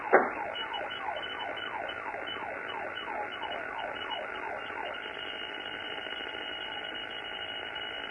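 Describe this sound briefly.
Police car siren yelping in fast repeated sweeps.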